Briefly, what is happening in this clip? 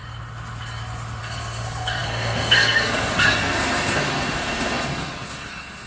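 Diesel multiple-unit passenger train approaching and passing close by.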